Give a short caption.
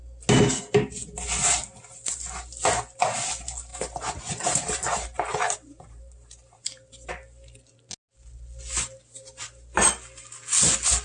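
Kitchen handling sounds: liquid poured into a glass blender jar.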